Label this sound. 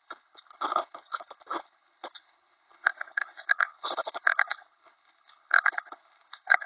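computer mouse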